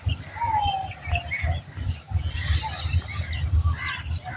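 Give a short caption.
Many small birds chirping and calling together, with short chirps and an occasional sliding whistle, over an uneven low rumble.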